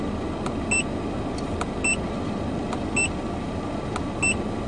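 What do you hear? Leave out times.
Autel MD802 scan tool's keypad beeping as its arrow button is pressed repeatedly to scroll down a menu list.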